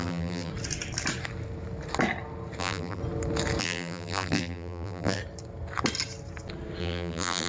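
Dry branches of a fallen pine cracking and snapping: about nine sharp, irregularly spaced cracks, the loudest about two seconds in and near four seconds, with brush rustling between.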